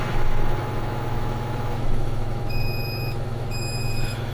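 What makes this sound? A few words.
power station alarm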